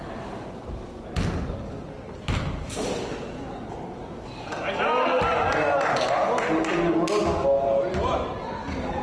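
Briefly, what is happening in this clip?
Basketball bouncing on a hardwood gym floor in separate sharp knocks, with several men's voices shouting and calling loudly in a large echoing hall.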